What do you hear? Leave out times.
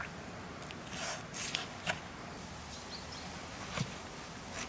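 Knife cutting and scraping flesh and membrane from a skinned lamb's head on a wooden block. Short scraping and tearing sounds come with a few sharp clicks.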